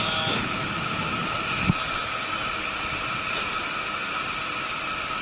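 Yurikamome rubber-tyred automated guideway train running along its elevated guideway, heard from inside the front car: steady running noise with a constant whine, a click just after the start and a single short thump about two seconds in.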